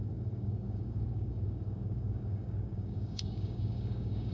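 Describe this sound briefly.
Steady low mechanical drone of a running motor, holding one even pitch throughout.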